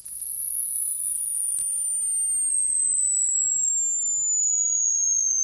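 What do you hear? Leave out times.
Sine-wave glide tone from an old calibration tape, played back on a Sony TC-350 reel-to-reel deck.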